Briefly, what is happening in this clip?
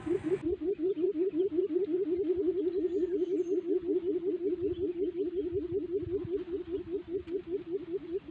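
A decoy quail calling to lure wild quail to a snare.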